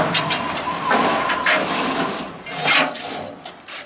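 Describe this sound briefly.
Combine harvester engine running steadily.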